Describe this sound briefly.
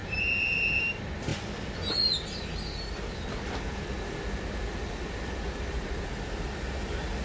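Bus door chime.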